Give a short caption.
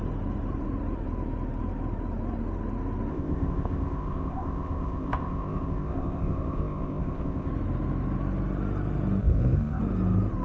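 Honda CBR954RR's inline-four engine heard from the rider's seat, running at light throttle under steady wind and road noise.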